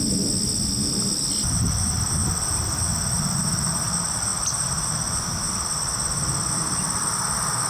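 A steady chorus of insects trilling at two high pitches, a late-summer marsh chorus of crickets and katydids.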